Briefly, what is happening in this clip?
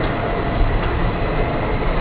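Factory machinery ambience: a steady mechanical din with thin high whining tones held throughout and occasional short knocks.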